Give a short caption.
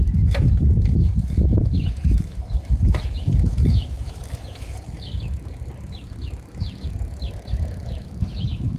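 Bicycle ride: an uneven low rumble from the tyres rolling over pavement and wind on the microphone, with scattered clicks and rattles from the bike.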